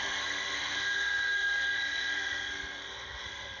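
Radio-controlled scale MD 500E helicopter's motor and rotors giving a steady high-pitched whine. It grows slightly louder, then fades over the last couple of seconds as the helicopter flies off carrying its water-filled Bambi bucket.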